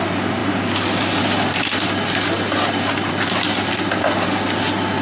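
Stall background noise: a steady low hum with a few short clicks and clinks, the sharpest about four seconds in.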